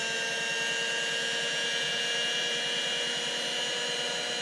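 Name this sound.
hand mixer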